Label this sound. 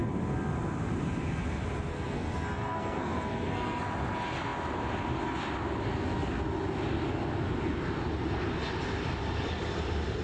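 jet engine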